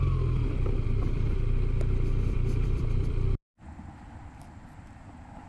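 Motorcycle engine running at low revs as the bike rolls slowly over gravel, with a brief rise in revs near the start. About three and a half seconds in, the sound cuts off abruptly and gives way to a much quieter steady outdoor hiss.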